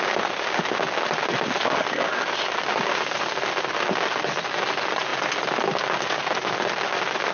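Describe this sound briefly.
Steady rain, with many sharp, irregular drop hits landing close by on a hunting blind.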